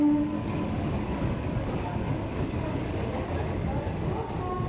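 A train horn's blast ending about half a second in, followed by the steady rumble of a train running on the tracks.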